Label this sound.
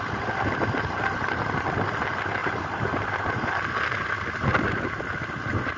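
car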